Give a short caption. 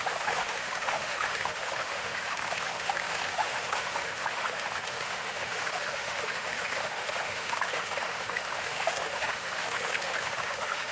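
Steady sound of running water, like a babbling stream, made of many small splashes and trickles, thin with no low rumble.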